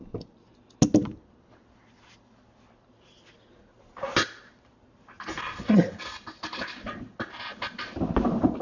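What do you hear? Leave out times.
Trading-card packs being opened and handled on a table.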